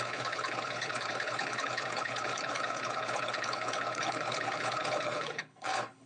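Sewing machine stitching a seam at a steady speed with an even, rapid stitch rhythm, stopping abruptly about five and a half seconds in. A short sharp noise follows just after.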